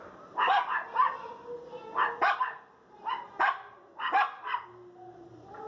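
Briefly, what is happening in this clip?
Small dog, a miniature pinscher, giving play barks: short, sharp, high-pitched barks in quick clusters, often two close together, about a dozen in all.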